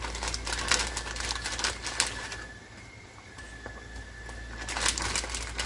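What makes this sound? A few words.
plastic bag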